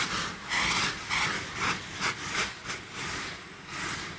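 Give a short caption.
Many saites (handmade cardboard tubes packed with gunpowder) burning at once, a loud continuous hissing and fizzing as they spray sparks.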